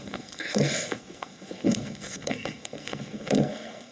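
Hands handling the camera at close range: three soft knocks with faint rustling between, the one near the end the loudest.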